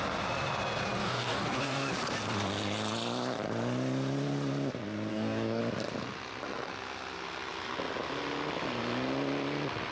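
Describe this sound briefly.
Rally car engine at high revs.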